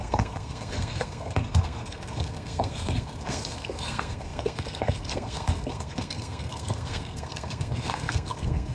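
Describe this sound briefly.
Mastiff puppy chewing a piece of raw chicken: wet smacking and gnawing with irregular sharp cracks, over a steady low hum.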